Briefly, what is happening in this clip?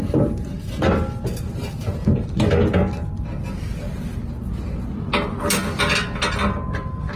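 Bash plate being fitted under a vehicle's underbody by hand: irregular knocks, clatters and scrapes as the plate is pushed up and shifted against the frame.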